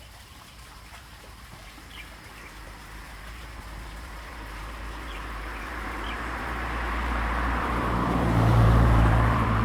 玉長公路, Fuli Township - Birds and Water
Birds singing, Water sound
Zoom H2n MS+XY
Hualien County, Taiwan, 9 October 2014, ~07:00